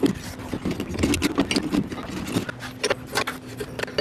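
Light metallic clinks and knocks as a steel engine-mount bracket with its new rubber mount is fitted back into place on the engine and chassis: many short impacts, irregularly spaced. A faint steady hum lies underneath.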